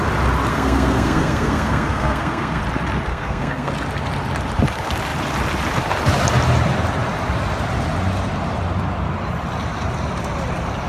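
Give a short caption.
Street ambience: road traffic passing, with wind rumbling on the microphone.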